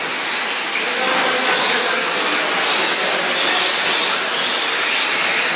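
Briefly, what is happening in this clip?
Steady din of 1/10-scale electric 4WD short-course RC trucks running on an indoor dirt track, with people talking in the background.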